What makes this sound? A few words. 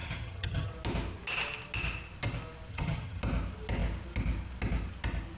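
mortar and pestle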